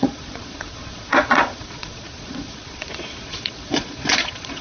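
Fingers handling a plastic toy and pulling Play-Doh apart at close range: two sharp clicks about one and a half seconds in, a few fainter ticks, and a short crackly rustle near the end.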